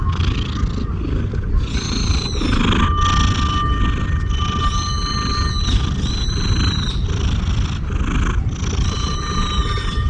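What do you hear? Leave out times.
Tabby cat purring with a steady low rumble right at the microphone while being stroked.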